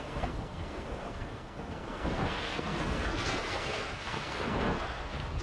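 Wind buffeting the microphone over waves splashing against the side of a boat's hull, swelling louder through the middle of the stretch.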